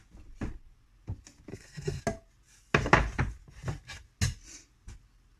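Unfinished wooden beehive boards knocking and scraping against each other and the cardboard box as they are handled and lifted out: a run of irregular knocks and rubs, with a sharp knock right at the start and the loudest knocks about halfway through.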